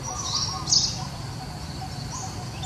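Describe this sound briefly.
Small birds chirping and twittering in short, repeated high calls, over a steady, rapidly pulsing lower tone and low background noise.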